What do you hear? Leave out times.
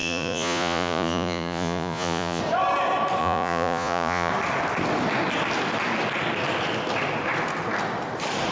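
Badminton rallies: repeated sharp racket strikes on a shuttlecock and thuds of play, with players' voices, echoing in a large sports hall.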